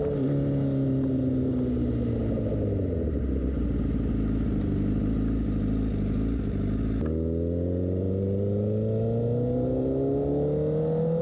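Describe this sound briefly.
2016 Honda CBR1000RR's inline-four engine through an aftermarket Toce exhaust, heard from the saddle while riding. The engine note falls as the bike slows.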